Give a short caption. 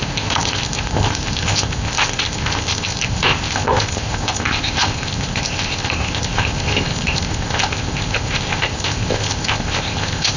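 Close-miked eating of curry rice.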